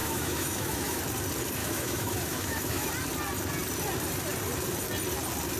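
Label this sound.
churning machine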